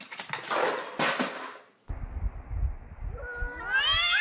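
Domestic cat's drawn-out yowl that climbs steadily in pitch, the warning caterwaul of a cat squaring up to another cat, starting about three seconds in over a low rumble. Before it comes a loud second or two of scuffling, clattering noise.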